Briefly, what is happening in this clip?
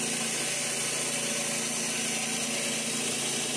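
Woodland Mills HM122 portable bandsaw mill cutting through sycamore: its 7 hp Kohler engine runs steadily at working speed while the band blade saws along the slab.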